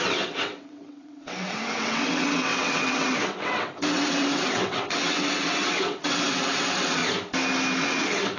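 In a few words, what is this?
cordless drill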